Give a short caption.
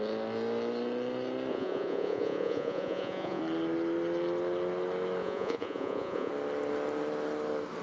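Twin-charged Audi A1 1.4 TFSI four-cylinder running through a full aftermarket exhaust as the car accelerates away. The exhaust note climbs in pitch and falls back at each of several gear changes.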